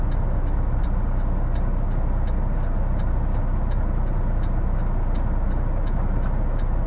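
Semi truck's diesel engine idling steadily, heard from inside the cab while stopped at a light, with a faint light ticking about twice a second.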